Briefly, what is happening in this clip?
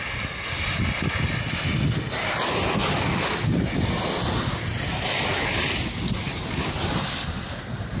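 Wind buffeting the microphone of a camera carried downhill on skis.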